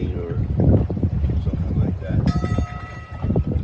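Water rushing and sloshing along the hull of a small Haven 12½ sailboat under way through choppy water, in uneven surges.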